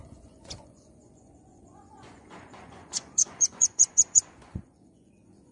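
Velvet-fronted nuthatch calling: a couple of single sharp high chips at the start, then a little past halfway a fast run of about eight sharp chips, about six a second. A dull knock follows near the end.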